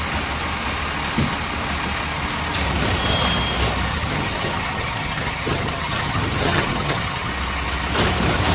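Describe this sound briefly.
Diesel garbage truck at work.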